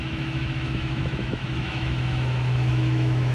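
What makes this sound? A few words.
windrower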